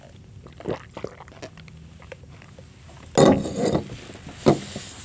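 Two men chugging glasses of eggnog mixed with blue sports drink: faint gulping, swallowing and small glass clicks, then a sudden loud sound about three seconds in, followed by a few smaller knocks.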